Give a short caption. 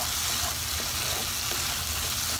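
Spice paste sizzling steadily as it fries in a non-stick pan, with a spatula stirring and scraping it around; the masala is being browned.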